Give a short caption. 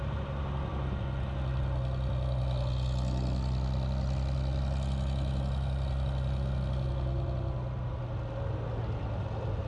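Antique tractor engine running steadily while driving down the road, heard close up from the driver's seat, its speed shifting slightly a few times.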